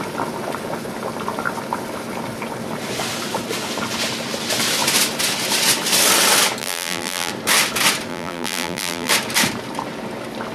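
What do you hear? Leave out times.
A pot of tuna collar in soy-based broth simmering steadily over a gas flame.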